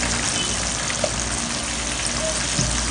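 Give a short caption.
Breadcrumb-battered shrimp deep-frying in hot oil in a wok: a steady, even sizzle.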